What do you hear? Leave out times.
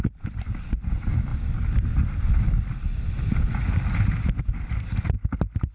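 River whitewater rushing and splashing over a pole-mounted GoPro, with heavy rumbling buffeting on the microphone. The sound drops out briefly several times as the camera is swamped.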